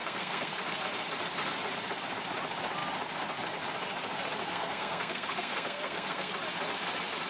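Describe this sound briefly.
Steam traction engine running under load on the drive belt, a loud, steady hiss and clatter of machinery with no clear beat.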